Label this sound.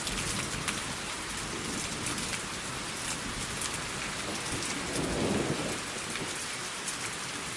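thunderstorm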